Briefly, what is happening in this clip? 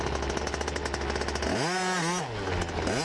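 Motocross bike engine heard from on board, revving up and down over and over as the rider works the throttle round the track, with a few longer stretches held at a steady pitch.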